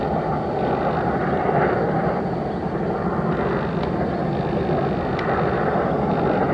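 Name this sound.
jet aircraft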